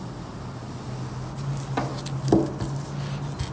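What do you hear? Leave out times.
Pencil scratching across paper in short drawing strokes on a wooden tabletop, with a few louder taps among them, over a low steady hum.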